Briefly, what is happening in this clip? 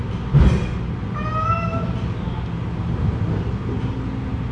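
Domestic cats meowing.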